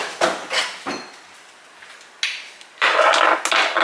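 A spoon and seasoning containers clinking and knocking on a stone kitchen benchtop as they are handled and set down: a run of sharp clinks in the first second, a pause, then a busier clatter near the end.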